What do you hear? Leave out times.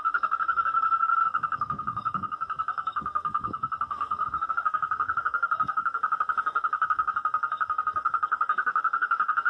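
Breeding chorus of many toads and frogs calling together at night in a pond.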